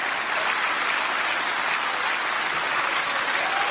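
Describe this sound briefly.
A large theatre audience applauding steadily, with a few cheers and whistles rising above the clapping.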